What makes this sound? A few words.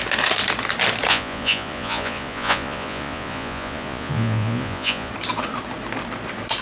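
chewing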